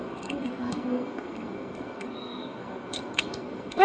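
Hands handling a toy construction-kit car: a cluster of light, sharp clicks and taps of its plastic and metal parts near the end, against a quiet background.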